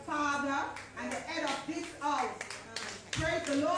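Congregation clapping their hands, with voices going on over the claps. There is a low thump shortly before the end.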